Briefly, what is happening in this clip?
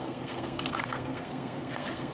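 Many short, quiet rubbing and scraping strokes of a thin wooden slat being worked by hand, over a faint steady low hum.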